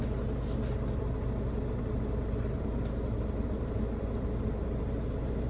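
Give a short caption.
Mercedes-Benz Citaro O530 city bus under way, heard from inside the passenger cabin: a steady low engine drone with scattered clicks and rattles from the interior.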